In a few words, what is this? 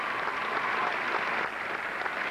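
applause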